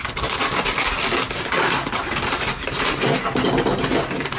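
Foil blind-bag wrapper crinkling and tearing as it is pulled open and handled, a dense run of small crackles.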